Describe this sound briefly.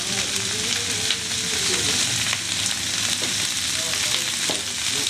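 Cut vegetables sizzling steadily as they fry in hot mustard oil in a frying pan, with a few sharp clicks as the vegetables tip into the pan and are stirred with a wooden spatula.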